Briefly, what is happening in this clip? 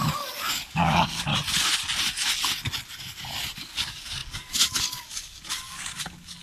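Dry fallen leaves rustling and crunching as Hungarian Vizsla puppies run and tumble through them.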